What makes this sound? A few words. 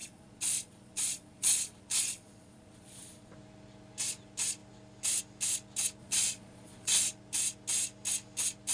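aerosol spray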